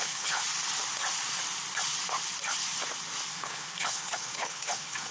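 Meat frying and sizzling in an iron kadai over a wood fire, a steady hiss, with short scrapes of a metal spoon stirring it about three times a second.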